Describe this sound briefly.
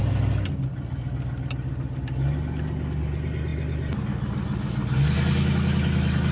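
Chevy 454 (7.4 L) big-block V8 running loud through open exhaust pipes with no mufflers or catalytic converter, heard from inside the cab as the truck drives. The engine note steps up and down several times as it pulls and eases off.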